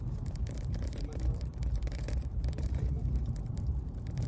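Engine and road noise heard inside the cabin of a vehicle driving along a rough road: a steady low rumble with many short rattles over the top.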